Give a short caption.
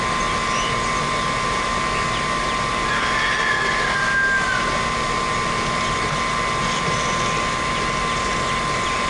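Birds calling outdoors.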